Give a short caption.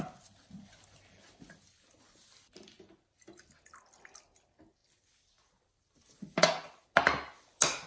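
Metal solvent cans and small glass dishes being handled on a bench mat: scattered light knocks and clinks, a faint trickle of solvent poured from a small can into a glass dish.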